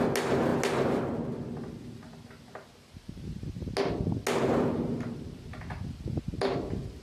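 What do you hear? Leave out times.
A hammer strikes an awl held on a rivet head in a school bus's sheet-metal body, punching a centre mark so the rivet can be drilled out. There are about ten sharp metallic blows.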